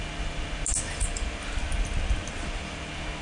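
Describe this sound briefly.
Computer mouse clicking.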